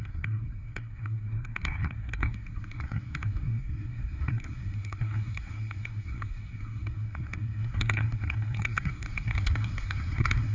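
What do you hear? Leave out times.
Rallycross car launching from a standstill and driven hard over a dirt and gravel course.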